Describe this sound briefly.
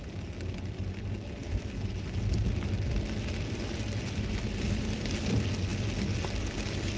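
In-cabin road noise of a Toyota Celsior driving in the rain: a steady low rumble and hiss of tyres on wet pavement.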